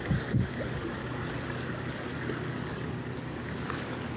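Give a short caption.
Small waves lapping on a pebble and rock shore, a steady soft wash.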